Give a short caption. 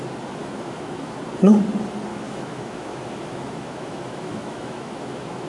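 Pause in a man's speech into a table microphone.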